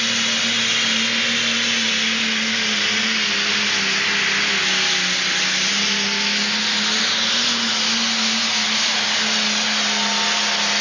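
Pro stock pulling tractor's single-turbocharged diesel engine running flat out under full load as it drags a weight-transfer sled. It holds a steady, loud note with a rushing hiss over it.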